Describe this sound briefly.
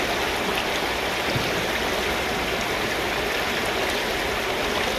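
Rushing water of a clear mountain river, a steady, even flow that does not change.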